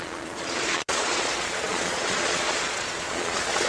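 Small river waves lapping and washing onto a sandy shore, with wind on the microphone. The sound cuts out for an instant about a second in.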